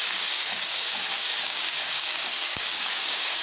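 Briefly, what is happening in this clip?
Sliced pork frying in hot oil in a frying pan: a steady, dense sizzle with a few sharp pops.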